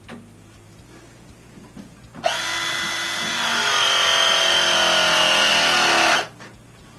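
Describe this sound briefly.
Ridgid ProPress tool crimping copper press fittings.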